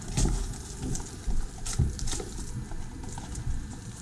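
Small cardboard blind boxes being handled and plastic packaging crinkling as they are opened, with a few dull knocks on the table.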